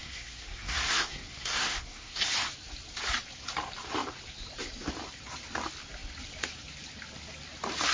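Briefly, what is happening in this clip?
Hand trowel smoothing a freshly laid wet cement surface: repeated wet scraping strokes, coming in runs of several strokes with short pauses between.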